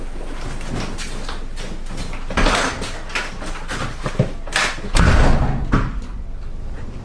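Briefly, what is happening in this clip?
Scattered rustles and knocks.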